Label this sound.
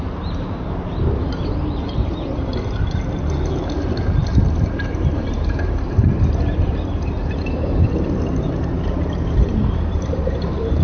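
pouring liquid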